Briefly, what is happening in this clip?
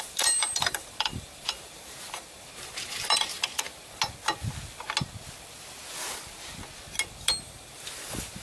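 Metal-on-metal clicks and clinks of rear drum brake parts being handled and fitted at the backing plate by hand: irregular sharp taps, a few of them ringing briefly.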